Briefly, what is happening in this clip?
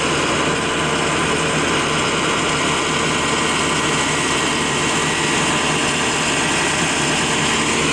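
Truck engine idling steadily and loudly close by. A fainter tone slowly rises and falls a few times over it.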